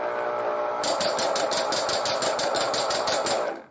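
Black + Decker electric citrus juicer running as an orange half is pressed down onto its spinning reamer: a steady motor hum, joined about a second in by a fast, even rattle of about six beats a second. It stops shortly before the end as the pressure comes off.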